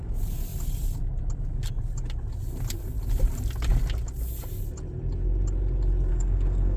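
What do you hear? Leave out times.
Inside a Toyota Fortuner's cabin on the move: steady low engine and road rumble, with occasional faint clicks and rattles.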